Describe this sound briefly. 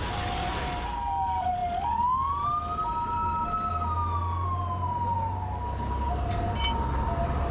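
Emergency vehicle sirens.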